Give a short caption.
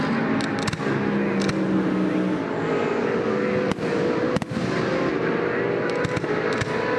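GT race cars' engines screaming at speed, their pitch sliding up and down as they pass.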